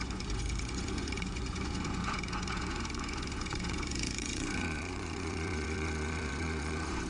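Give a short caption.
Briggs & Stratton LO206 single-cylinder four-stroke kart engine heard onboard.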